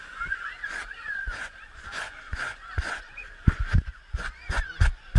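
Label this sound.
action camera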